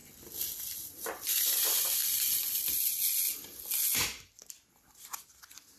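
Cured epoxy and carbon-fibre laminate on birch plywood being peeled off its contact-paper release sheet: a steady tearing sound from about half a second in to about three and a half seconds, then one short rip near four seconds as the panel comes free.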